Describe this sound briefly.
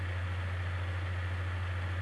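A steady low hum with a faint hiss behind it, unchanging, with no other sound on top.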